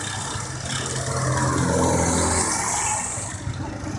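Racing go-kart engines running as karts drive past on the circuit, one rising in pitch as it accelerates about one and a half seconds in.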